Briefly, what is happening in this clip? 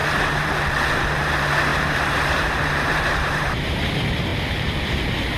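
A motor launch under way: a steady engine drone mixed with wind buffeting the microphone and water rushing past the hull.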